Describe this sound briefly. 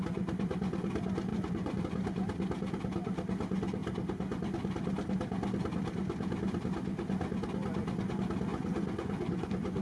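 Baker Uniflow steam traction engine running steadily under load, belted to a Prony brake for a horsepower test, with a rapid, even exhaust beat.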